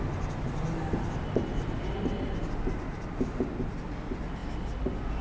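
Marker pen writing on a whiteboard: soft scratchy strokes with small ticks as the tip lifts and lands, over a steady low hum.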